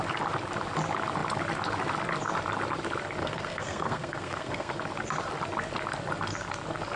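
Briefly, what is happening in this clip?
Pot of coconut-milk fish curry with bitter melon bubbling at a steady boil, a dense crackle of small popping bubbles.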